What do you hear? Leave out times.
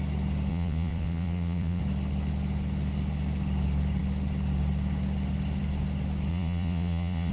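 Heavy diesel engine running steadily.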